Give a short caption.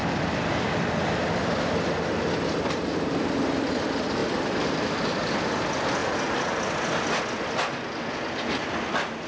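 British Rail Class 37 diesel locomotive with its English Electric V12 engine, hauling a freight train past at close range.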